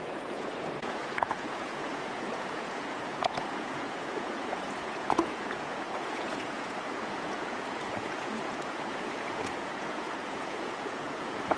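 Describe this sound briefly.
Shallow river flowing steadily.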